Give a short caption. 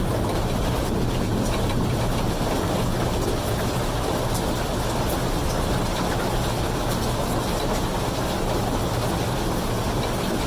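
Steady rain falling on leaves, grass and a concrete walkway, an even hiss with scattered individual drop ticks.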